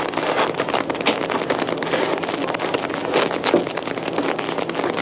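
Computer-part packaging being handled: plastic wrapping and cardboard boxes rustling and crinkling, with many small clicks and a knock about three and a half seconds in.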